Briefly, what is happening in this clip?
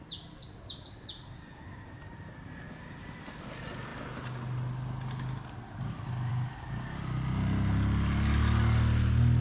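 Roosters crowing several times, with small birds chirping in quick high notes.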